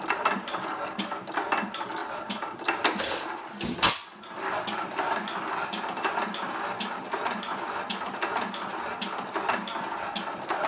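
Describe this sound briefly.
1903 Fairbanks-Morse type N 5 hp single-cylinder hit-and-miss gasoline engine running, its flywheels turning with a continuous fast clatter of valve gear and moving parts.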